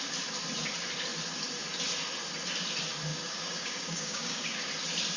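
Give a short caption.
Kitchen sink tap running while hands are washed under it, heard from across the room.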